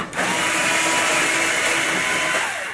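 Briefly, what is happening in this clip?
Power screwdriver backing out the washer's control-panel screws: a few short clicks.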